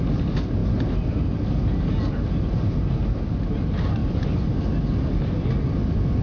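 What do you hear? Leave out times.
Steady low roar inside the rear cabin of an Airbus A320 on approach: the engines and the rush of air along the fuselage, unchanging in level, with a few faint clicks.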